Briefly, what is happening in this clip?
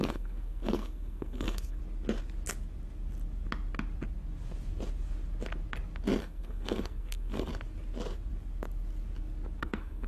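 Close-miked crunching and chewing of small hard salted pretzels, with irregular crisp cracks as pieces are bitten and broken off.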